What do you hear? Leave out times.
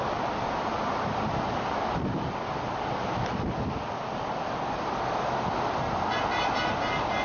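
Wind buffeting the microphone, in gusts, over a steady rushing noise from a ship under way.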